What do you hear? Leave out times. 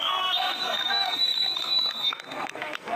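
Many voices talking and shouting over one another, with no single voice standing out.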